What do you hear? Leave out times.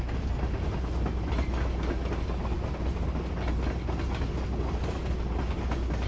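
Freight train cars (covered hoppers, boxcars and tank cars) rolling past, their steel wheels rumbling and clicking over the rail joints without a break.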